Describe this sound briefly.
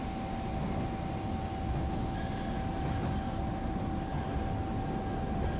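Cabin noise of a diesel railcar under way: a steady low rumble from the engine and the wheels on the track, with a steady whine running through it.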